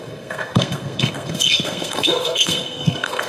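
Table tennis rally: a celluloid-type plastic ball being struck by rackets and bouncing on the table, sharp clicks about twice a second. A voice comes in at the very end.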